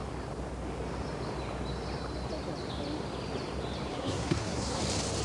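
Steady outdoor background hiss; about four seconds in a louder, brighter rustling starts as a trout on a stringer is lowered through the bankside grass into the water.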